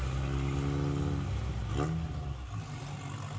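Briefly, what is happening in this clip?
Engines of two off-road SUVs running under load as one tows the other through deep mud, the revs rising and falling several times.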